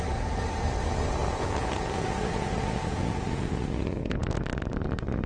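SpaceX Starship's Raptor rocket engines firing at liftoff: a loud, continuous rumble. About four seconds in, the hiss thins and it turns into a rapid, sharp crackle.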